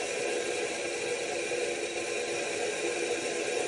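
Stainless steel corn mill grinding dried corn, a steady whirring hiss that does not change, with the ground corn pouring from the spout into a plastic basin.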